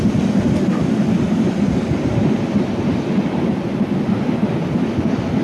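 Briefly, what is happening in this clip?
A train running along the track, heard from on board: a loud, steady rumble.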